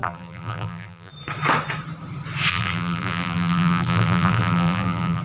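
Paper and small objects being handled: brief rustles and light knocks. Under them a low hum swells through the second half and eases near the end.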